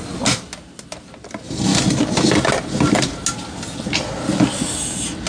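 Light clicks and taps of handling: multimeter test probes touching the metal terminals and wiring inside a rice cooker base. One sharper click comes about half a second in, then a run of smaller taps.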